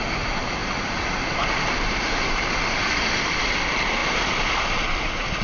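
Ocean surf: whitewater from breaking waves washing through the shallows as a steady rush of noise, swelling once about three and a half seconds in.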